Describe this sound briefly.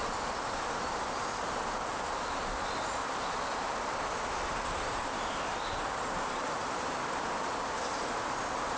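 Honeybees buzzing steadily as they fly around the hives, out on winter cleansing flights.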